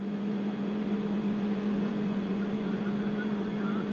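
Steady low electrical hum over a faint even hiss.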